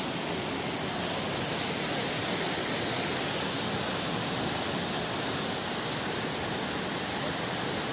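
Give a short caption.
Steady rush of water pouring over a concrete dam spillway and churning in the river below.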